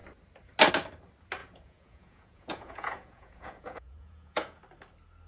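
Hard plastic knocks and clacks, about six at irregular intervals, as an air purifier is shifted and rocked on add-on casters over a wooden floor; the casters don't work on its base.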